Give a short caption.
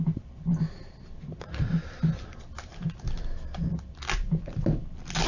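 Foil wrapper of a trading-card pack crinkling and tearing.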